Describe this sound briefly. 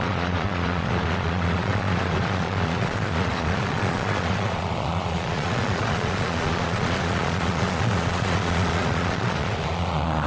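Steady city traffic noise: a city bus and cars moving past on wet pavement, a low engine rumble under a hiss of tyres on the wet road.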